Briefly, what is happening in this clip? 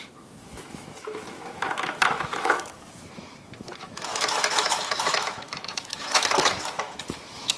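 Manual chain hoist being hand-pulled to lower an outboard powerhead.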